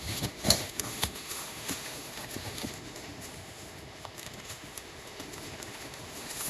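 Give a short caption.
Raspberry leaves and canes rustling and crackling close to the microphone as a hand picks berries from the bush.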